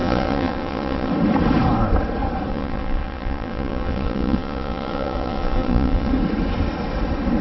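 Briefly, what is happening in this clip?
Choppy shallow surf sloshing around a wader's legs, with wind buffeting the microphone.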